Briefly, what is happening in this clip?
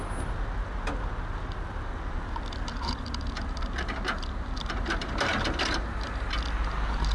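Lanz Bulldog tractor's single-cylinder hot-bulb engine running as the tractor drives along, a steady low rumble with a few sharp knocks and rattles here and there.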